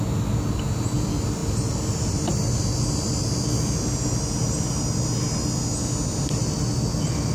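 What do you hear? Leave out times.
Steady high-pitched insect chorus trilling over a low rumble.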